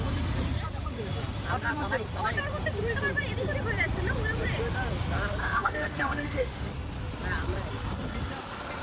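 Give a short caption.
Steady low vehicle rumble under people talking.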